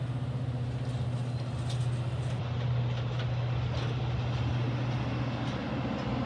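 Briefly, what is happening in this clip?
Metra bilevel commuter train passing close by: steady rumble of its steel wheels on the rails, with scattered clicks and a steady low hum.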